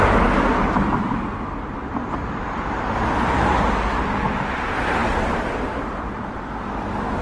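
A pitchless rushing noise that swells and ebbs several times, fading away near the end.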